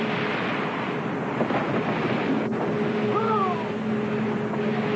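Rushing surf and wind noise over the steady hum of a 44-foot motor lifeboat's engine as it runs through breaking waves. A single short falling cry comes a little past the middle.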